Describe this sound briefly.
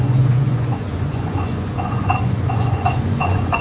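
Cat eating from a cut-glass bowl: irregular small clicks and ticks as it chews and its teeth and food knock on the glass.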